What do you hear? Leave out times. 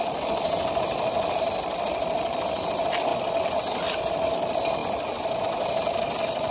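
Small live-steam garden-scale train running along the track.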